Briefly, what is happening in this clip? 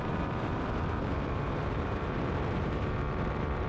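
1999 Suzuki SV650's V-twin engine at race pace, its pitch climbing and dropping again several times as the bike accelerates, shifts and rolls off through the corners.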